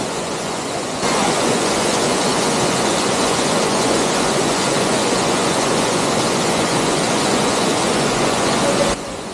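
Rush of a waterfall falling into a rock pool: a steady, even hiss of water that steps up louder about a second in and drops back near the end.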